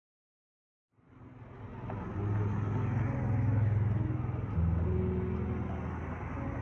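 Silence for about a second, then street traffic noise fades in and holds: a steady low rumble of vehicles running past.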